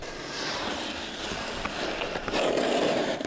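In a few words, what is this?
cardboard box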